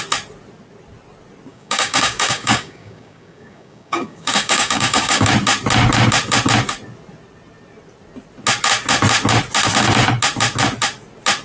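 Paintbrush worked briskly in oil paint on a palette, mixing a colour: quick runs of small clicks and taps as the brush scrubs and knocks against the palette, in four bursts with short pauses between them.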